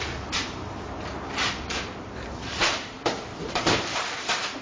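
Sheets of paper being shuffled and flapped against a desk: a string of irregular short rustling swishes.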